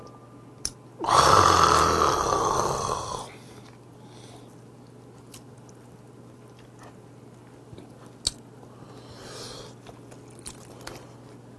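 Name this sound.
exhale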